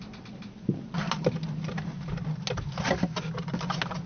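Scattered knocks, clicks and rustles of handling around the torn fiberglass chainplate knee and plastic sheeting, starting about a second in, over a steady low hum.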